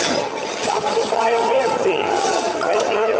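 Ski edges scraping on hard snow in a turn, heard as a brief hiss at the start. Then many spectators shouting and cheering along the course.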